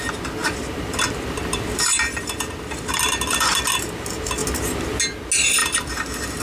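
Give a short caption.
Glass light shade on a ceiling-fan light kit being worked loose with a screwdriver.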